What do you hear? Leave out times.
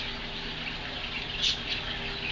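Small birds chirping steadily in the background, with a few sharp clicks and taps as small objects are handled on the table.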